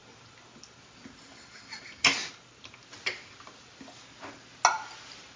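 A drinking glass and bottles knocking against a hard tabletop as they are set down and handled: three sharp clicks over about three seconds, the first the loudest, with a few fainter taps between them.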